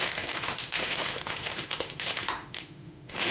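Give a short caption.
Small plastic bags of diamond-painting drills crinkling and rustling as they are rummaged through in search of one colour.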